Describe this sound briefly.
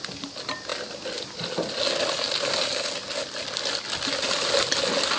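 Packaging crinkling and rustling as an unboxed item is handled and unwrapped. Scattered light clicks and taps come first.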